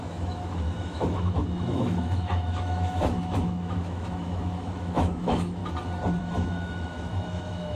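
Running sound heard from inside a Hiroshima Electric Railway 1000 series low-floor tram with a Toyo Denki IGBT-VVVF traction drive: a steady low rumble with faint whining tones and scattered knocks and clicks from the wheels on the track. Near the end, a whine slowly falls in pitch.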